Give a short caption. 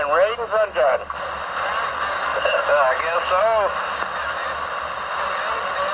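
Voices over a CB radio receiver, narrow-band and hard to make out, over a constant static hiss.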